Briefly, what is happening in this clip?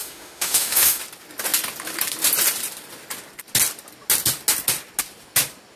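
Split bamboo strips clattering and clacking against each other as they are woven by hand into a mat. The sharp clicks come scattered.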